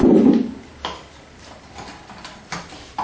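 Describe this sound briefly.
Metal clunks and rattles from the lid and fittings on top of a homemade wood-gasifier burner's steel drum as they are handled.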